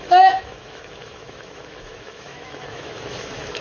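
A pot of thick chilli sauce boiling hard, a faint steady bubbling. A short vocal sound about a third of a second in is the loudest thing.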